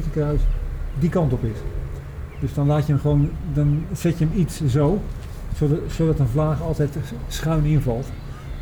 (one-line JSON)
{"title": "zie (en hoor) mij malen in dit stadsgebied", "date": "2011-07-09 17:42:00", "description": "het suizen van de wieken : zie (en hoor) mij malen, zie mij pralen in dit stadsgebied ....\nrustling sound of the turning wicks", "latitude": "52.15", "longitude": "4.44", "altitude": "1", "timezone": "Europe/Amsterdam"}